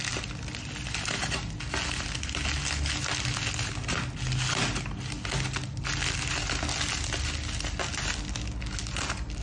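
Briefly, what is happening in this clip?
Plastic shipping package wrapped in clear plastic wrap crinkling and rustling as it is handled and cut open with scissors, with a few sharp, louder clicks.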